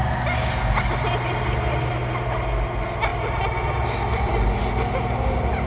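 A steady low rumbling drone, with a few faint clicks over it.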